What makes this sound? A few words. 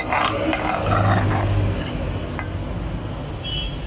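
spoon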